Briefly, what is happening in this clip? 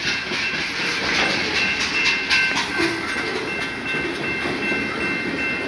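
Freight cars rolling past close by: a steady rumble of wheels on rail, with clickety-clack as wheels cross rail joints. A few steady high-pitched tones ring over it.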